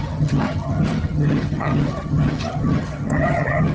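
Horses walking on a stone-paved road, their hooves thudding in a steady, even rhythm, with brief bits of a man's voice in the background.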